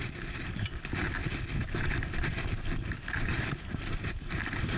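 Dog scooter jolting and rattling over rough, overgrown ground, its tyres pushing through twigs and dead undergrowth; irregular knocks, the loudest about two seconds in.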